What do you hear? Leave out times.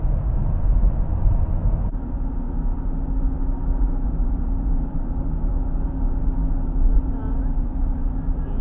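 Steady road and engine rumble heard from inside a moving car's cabin.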